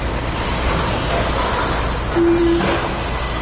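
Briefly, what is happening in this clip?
Radio-controlled stadium trucks racing on an indoor dirt track.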